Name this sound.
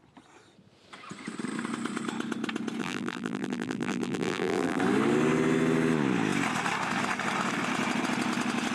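paramotor engine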